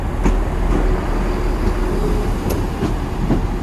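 Southern Class 377 Electrostar electric multiple unit running into the platform and past close by, wheels rumbling over the rails, with a faint steady tone through the middle and a few sharp clicks.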